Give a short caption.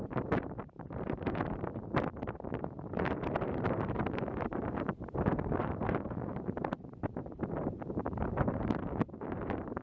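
Gusty wind blowing on the microphone.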